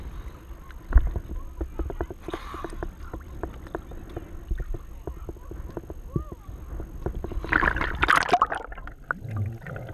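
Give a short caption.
Seawater sloshing and splashing around a waterproof action camera as it bobs at the surface.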